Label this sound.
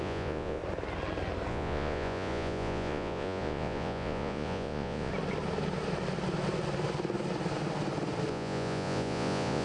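aircraft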